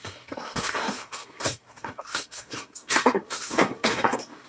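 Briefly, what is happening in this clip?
Cardboard shipping case being cut and pulled open by hand: irregular bursts of cardboard scraping, rustling and sliding.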